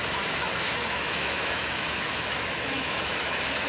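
Wright R-3350 radial piston engines of a Lockheed Super Constellation running steadily after start-up: a loud, even rumble.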